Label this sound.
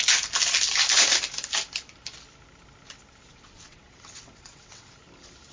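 card pack wrapper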